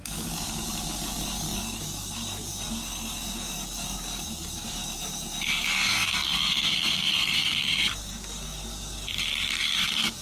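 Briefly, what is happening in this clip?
A 775 DC motor starts and runs a small cutter that cuts teeth into a plastic gear blank.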